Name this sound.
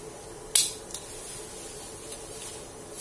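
stapler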